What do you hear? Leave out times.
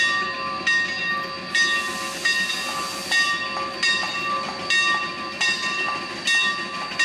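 A Shay geared steam locomotive arriving: its bell rings in a steady rhythm over quick, regular exhaust chuffs that grow denser as it draws near.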